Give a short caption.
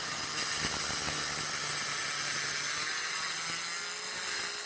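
Kobalt handheld wet tile saw with a water-fed diamond blade cutting through a stone countertop, its motor whining steadily under load.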